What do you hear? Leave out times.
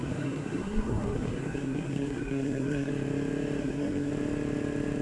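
Motorcycle engine running at a steady, nearly constant pitch while riding.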